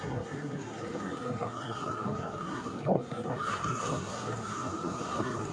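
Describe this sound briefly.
Vehicle engine and road noise heard from a moving two-wheeler, over a steady rush of wind and tyres.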